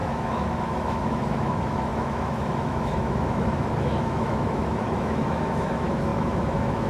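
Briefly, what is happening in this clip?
Kawasaki C151 train's traction motors whining.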